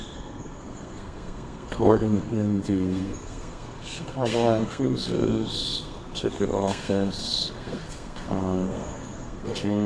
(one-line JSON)
{"title": "Chicago Line Cruises ticket office, Chicago, IL, USA - A Chicago Line Cruises ticket office", "date": "2017-06-09 07:52:00", "description": "7:52 AM Chicago Line Cruises employee enters empty ticket office and waiting room with large bags of ice, bangs then loosen cubes before pouring into the drinking water urns", "latitude": "41.89", "longitude": "-87.62", "altitude": "185", "timezone": "America/Chicago"}